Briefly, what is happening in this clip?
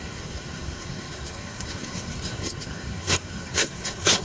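Jagdterrier puppy working its muzzle into a hole in the dirt, digging at it with its teeth: a few short, faint scuffing and snuffling sounds.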